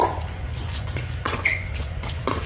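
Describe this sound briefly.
Pickleball rally.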